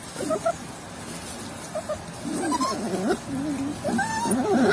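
Young puppies whining: a few short, faint squeaks at first, then from about halfway through a louder run of wavering, overlapping whines.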